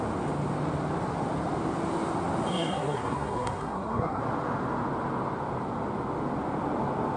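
Steady hum of city street traffic, with a brief high-pitched sound about two and a half seconds in.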